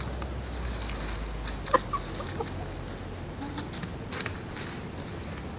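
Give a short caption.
Chickens foraging in dry leaves: quiet rustling, scratching and pecking.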